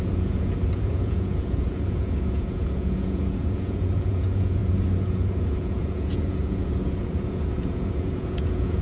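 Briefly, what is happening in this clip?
A parked pickup truck's engine idling, heard inside the cab: a steady low rumble with a constant hum.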